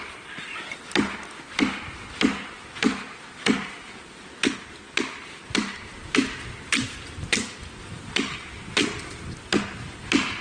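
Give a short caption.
Axe chopping into a dry dead log, cutting chips for kindling.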